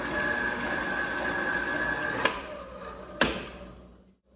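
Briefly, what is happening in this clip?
Philco electric citrus juicer running, its motor spinning the reamer against an orange half pressed down by the lever arm.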